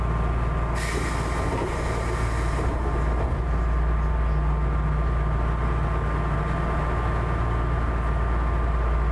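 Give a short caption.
Odakyu 1000-series electric train standing at a station with its traction motors silent: a steady drone of the car's air conditioning under a constant electrical whine.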